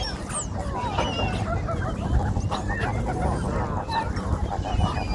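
Waterbirds calling close by: many short honking and squawking calls overlapping, with some higher chirps among them.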